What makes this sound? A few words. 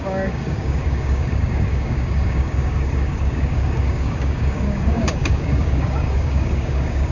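engine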